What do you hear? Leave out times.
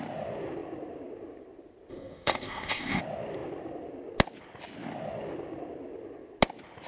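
Gas-piston Sig Sauer 516 Patrol rifle firing 5.56 rounds one at a time.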